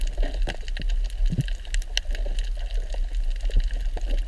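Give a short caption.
Water heard by a camera under the surface: muffled sloshing and gurgling.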